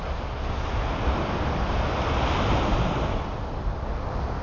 Soundscapes > Nature
WATRSurf-Gulf of Mexico Sunrise at Perdido Pass, Medium Size Breaking Waves QCF Gulf Shores Alabama Sony M10
Sunrise at Perdido Pass Beach, 40 feet from Shore, early morning surf, breaking waves, medium surf.
beach, seaside, surf